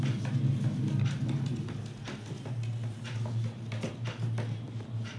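An Indian ringneck parakeet's feet tapping and scratching on wooden boards as it steps about: a scattering of irregular sharp clicks, over a steady low hum.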